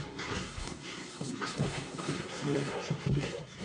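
Cardboard shipping box being opened by hand: flaps scraping and rustling against the packing, with a few knocks, the sharpest about three seconds in.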